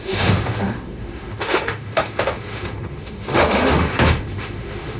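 Kitchen clatter: several separate knocks and bangs of cupboard doors and cookware being handled, the loudest a little past three and a half seconds in, over a faint steady hum.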